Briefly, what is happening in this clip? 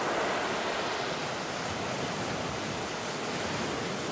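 Ocean surf.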